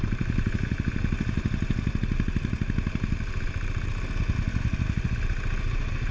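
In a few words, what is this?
motorcycle engine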